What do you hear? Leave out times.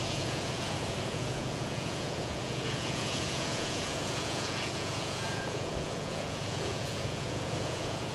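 Freight train of covered hopper wagons passing, with a diesel locomotive mid-train: a steady low engine hum under continuous rolling wheel-and-rail noise.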